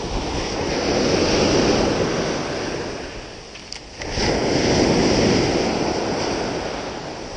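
Black Sea surf: waves breaking and washing up a sandy beach on a rough day, swelling twice with a brief lull about three and a half seconds in, with wind on the microphone. A sharp click about three and a half seconds in and another near the end.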